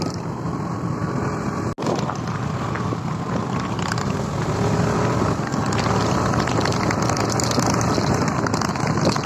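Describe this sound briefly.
Royal Enfield motorcycle engine running at road speed on a dirt and gravel track, with wind and tyre noise.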